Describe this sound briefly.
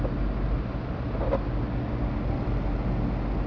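Small Stirling engine driving a toy tracked tank, running steadily with a continuous mechanical hum. Its tracks ride over metal tools.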